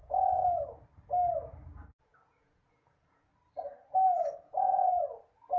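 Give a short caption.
Spotted dove (derkuku) cooing.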